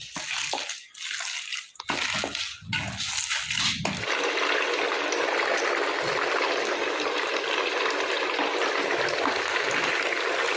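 Hands squelching through a minced-meat kebab mixture in a bowl, uneven and broken; then, from about four seconds in, a steady sizzle with fine crackling as kebabs shallow-fry in hot oil in a pan.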